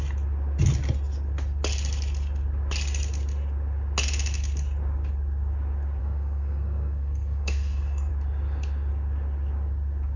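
Handling of a small RC helicopter tail assembly and its toothed rubber drive belt: about six short rustles and light metallic clinks, spaced a second or more apart, over a steady low hum.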